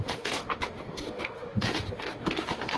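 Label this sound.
plastic bag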